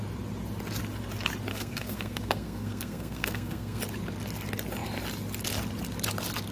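Light crackles and clicks of hands opening a small cardboard box and pulling out a plastic-bagged part, over a steady low hum.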